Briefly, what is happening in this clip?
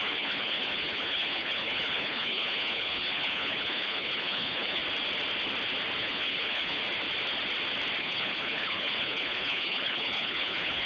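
Steady, loud engine drone and rushing air inside a small airplane's cabin in flight.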